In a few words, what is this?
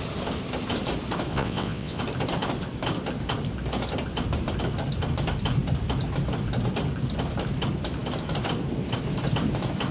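rain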